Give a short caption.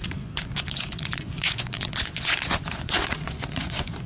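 Trading-card packs and cards being handled by hand: foil wrappers crinkling and tearing, and cards snapping and sliding down onto a table in irregular sharp clicks. A steady low hum runs underneath.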